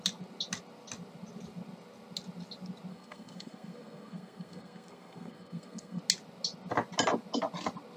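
Small plastic parts of a Kyocera M5526 toner cartridge clicking and tapping as they are handled and fitted by hand, a spring going into the latch assembly. A run of louder clicks comes about six and a half to seven and a half seconds in, over a low steady hum.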